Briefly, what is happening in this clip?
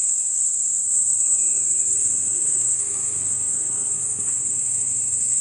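A steady, high-pitched insect chorus, one unbroken drone that does not rise or fall.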